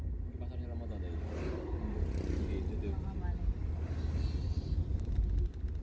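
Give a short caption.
Steady low rumble of a car's engine and tyres heard from inside the cabin while driving along a road, with voices talking faintly over it.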